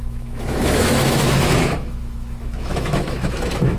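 Sliding chalkboard panel being moved along its track: a rolling, scraping rumble for about a second and a half, then a single sharp knock near the end as it comes to a stop.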